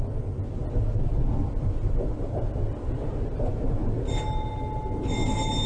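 Tram running on its rails, a steady low rumble heard from the driver's cab. About four seconds in, a steady high tone starts and keeps sounding.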